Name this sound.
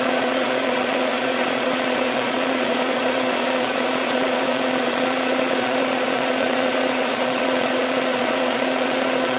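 machine hum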